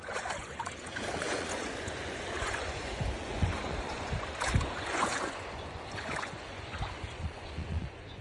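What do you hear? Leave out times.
Shallow sea water lapping and splashing gently over sand at the water's edge, with wind buffeting the microphone in irregular low thumps.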